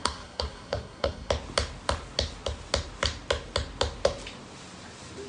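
A knife being stabbed repeatedly into a hard pumpkin rind: a quick run of short knocks, about three a second, that stops about four seconds in.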